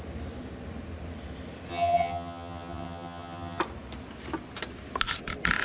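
Hand tools on an engine's cylinder head bolts: a wrench with a socket extension being handled and fitted onto the next bolt. There is one short ringing metal clink about two seconds in, then a run of sharp clicks and clanks near the end, over a steady low hum.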